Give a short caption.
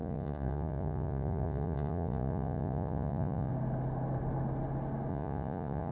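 Skoda Octavia RS's 2.0 TDI diesel engine heard from inside the cabin while accelerating.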